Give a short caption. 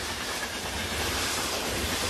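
00 gauge model trains running on a layout: a steady low motor hum with the wheels rattling and clicking along the track.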